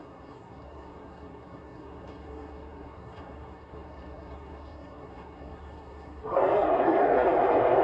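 Air horn of an approaching diesel locomotive, a leased NJ Transit EMD GP40PH-2, sounding a loud blast of several tones together that starts suddenly about three-quarters of the way in, after a faint steady background.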